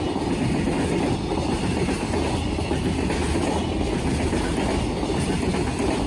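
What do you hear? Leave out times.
Container freight train wagons rolling past, with a steady rumble and evenly repeating clickety-clack as the wheels cross rail joints and turnouts.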